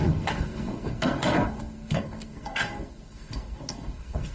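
Irregular clicks and knocks, the loudest pair coming close together about one and a half seconds in, then fewer and fainter.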